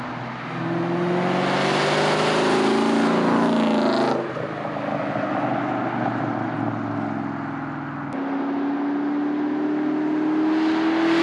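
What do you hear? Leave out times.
Cars with aftermarket headers and loud exhausts accelerating past in a series of drive-bys. The engine pitch climbs and drops with the gear changes, and each pass is cut off suddenly by an edit.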